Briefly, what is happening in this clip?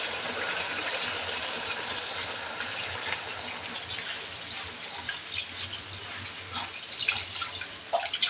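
Water poured from a container into a wok of simmering chicken pieces, splashing onto the meat and broth as it fills the wok for the sinigang soup.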